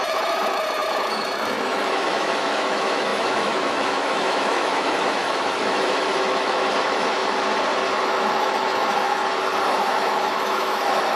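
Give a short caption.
Milling machine spindle running while an end mill is plunge-fed by hand into a metal block.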